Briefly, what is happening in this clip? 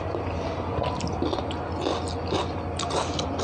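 Close-up chewing and biting of rice and egg curry eaten by hand, with scattered sharp crunchy bites.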